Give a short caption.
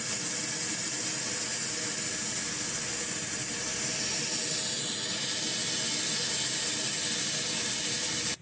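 Loud, steady hiss of a test-noise signal played through a new twin-woofer speaker cabinet for a frequency-response measurement.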